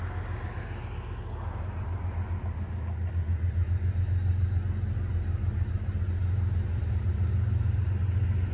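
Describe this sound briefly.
CSX freight train passing: a steady low rumble of diesel locomotive and wheels on the rails.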